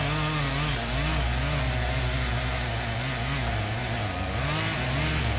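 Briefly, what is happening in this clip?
Engine running hard and revving up and down over and over.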